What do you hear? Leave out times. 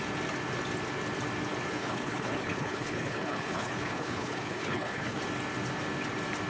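Steady hum and water rush of aquarium pumps and filtration.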